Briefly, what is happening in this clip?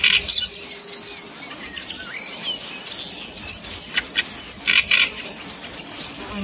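A great reed warbler singing in short bursts of phrases over a steady high-pitched hum.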